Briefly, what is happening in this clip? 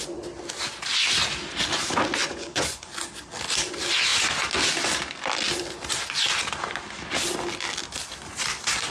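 Paper pages of a spiral-bound scrapbook being handled and turned, rustling and crinkling in irregular bursts.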